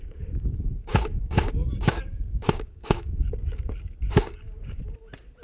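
Airsoft rifle firing separate single shots: six sharp snaps spread over about three seconds, then a few fainter shots near the end.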